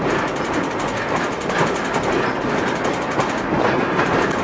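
Open-sided passenger railroad car rolling along the track, heard from on board: wheels running on the rails with a steady rumble and clatter.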